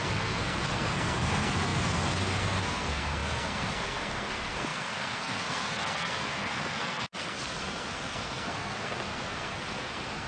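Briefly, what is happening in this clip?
Small surf waves washing onto a sandy beach.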